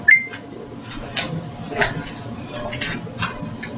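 A sharp click just after the start, then several softer knocks and rustles as someone moves about close to the microphone.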